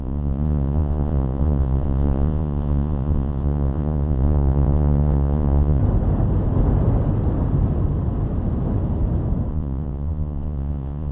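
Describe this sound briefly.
Car driving along a paved road.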